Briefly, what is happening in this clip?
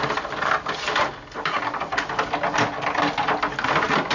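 Wooden spoon stirring vinegar-thinned barbecue sauce in a disposable aluminium foil pan: a quick, continuous run of scrapes and clicks as the spoon works against the thin foil.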